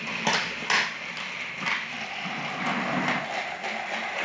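Battery-powered Thomas and Friends Trackmaster toy train running on plastic track, a steady motor whir with several sharp plastic clicks and knocks, the loudest about half a second in.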